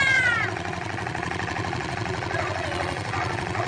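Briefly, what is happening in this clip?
Small compact tractor's engine running steadily with an even, fast pulsing beat.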